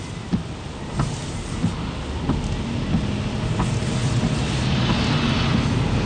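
Vehicle running and gathering speed, heard from inside. A low rumble grows louder, with regular knocks about every two-thirds of a second that come closer together in the second half.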